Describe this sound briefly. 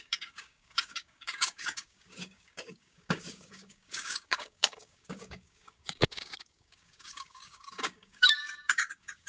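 Ceramic dishes, cups and cutlery clinking and knocking against one another and the plastic basket as a dish-drying rack is emptied and the dishes stacked, in an irregular run of light clatters.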